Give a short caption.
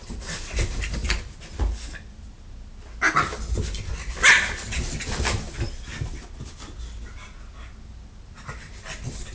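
Dogs barking in about six short bouts, with quieter stretches between them; a French bulldog is going after a Catahoula.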